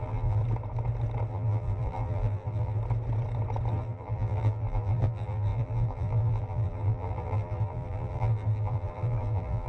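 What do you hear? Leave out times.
Steady low rumble of wind and road noise picked up by a handlebar-mounted GoPro Hero 4 on a bicycle riding over wet pavement, with small knocks from bumps in the road.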